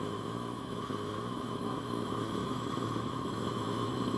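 A person's voice imitating a vehicle engine: a steady, low, buzzing drone held without a break.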